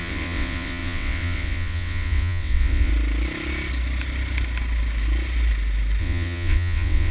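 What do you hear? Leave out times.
Dirt bike engine running along a rough dirt trail.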